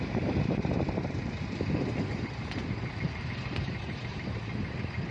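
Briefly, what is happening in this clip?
Heavy diesel engine running steadily while a dump truck's hydraulic hoist raises its bed to tip a load of soil.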